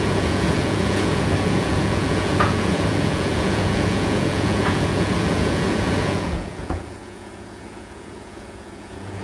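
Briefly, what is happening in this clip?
Indesit IDC8T3 condenser tumble dryer running mid-cycle: a steady machine hum with occasional light clicks.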